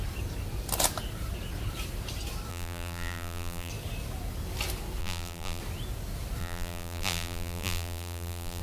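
Handheld camera handling noise: a steady low rumble with a few sharp clicks scattered through, and faint bird chirps in the background.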